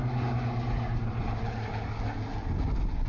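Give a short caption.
Beechcraft King Air twin turboprop landing, its propellers giving a steady low drone that grows louder as it passes close.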